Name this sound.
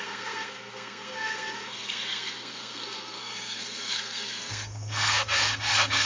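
bandsaw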